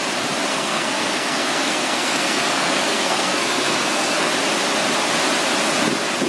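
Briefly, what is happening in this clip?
Wide waterfall of several strands plunging over a rock ledge into a plunge pool.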